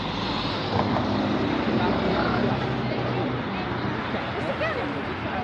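Steady outdoor rumble with faint voices in the background.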